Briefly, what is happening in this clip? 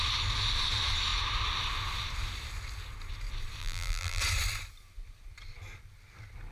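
Wind rushing over the microphone during a fast run down a ski slope, with the steady hiss of edges sliding on hard-packed snow.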